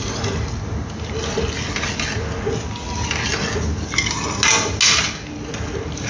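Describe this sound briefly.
Metal spoon stirring milk in a metal kadhai, scraping lightly around the pan.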